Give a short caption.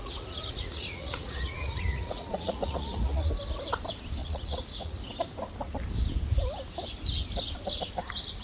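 Free-ranging chickens clucking as they peck and forage, with small birds chirping rapidly and high in the background and uneven low rumbles of wind on the microphone.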